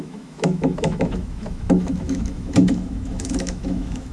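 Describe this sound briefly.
Hand ratchet clicking in short runs as the oil pan bolts are run down.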